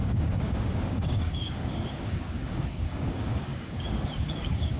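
Small songbirds chirping in two short twittering runs, about a second in and again about four seconds in, over a low, uneven rumble of wind on the microphone.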